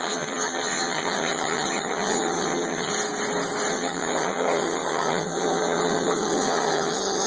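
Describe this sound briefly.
Waterjet cutting machine running: a steady hiss of high-pressure water with a steady tone underneath.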